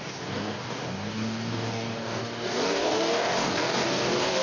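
Car engines running and revving on a speedway track: a steady engine note from about a second in, then an engine revving up with rising pitch, louder from about three seconds in.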